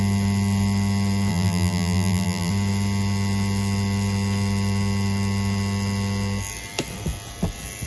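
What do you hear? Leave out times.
CNC P6 rotary tattoo pen running with a steady low buzz.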